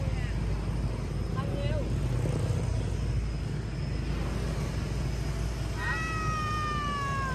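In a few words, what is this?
cat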